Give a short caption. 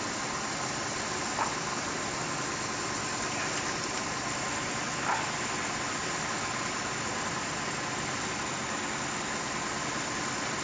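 An engine running steadily, with a steady high whine over it and a couple of faint clicks.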